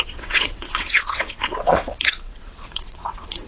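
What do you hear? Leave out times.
Close-miked crunching and chewing of a fast-food burger and crispy fried sides, bite after bite with many irregular crisp crackles.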